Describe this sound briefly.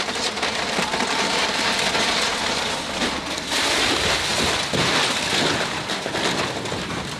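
Timber-framed church steeple being torn down and collapsing.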